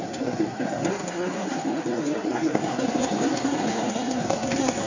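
Printing press machinery running steadily: a continuous mechanical running noise with light, irregular ticks.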